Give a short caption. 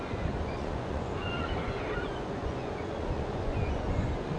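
Small waves breaking and washing onto a sandy beach: a steady rush of surf, with faint high chirps now and then.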